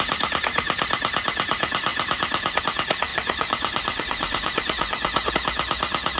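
Uzi gel ball blaster firing full-auto: a steady, rapid stream of sharp shots, about ten a second, as it empties its hopper of gel balls.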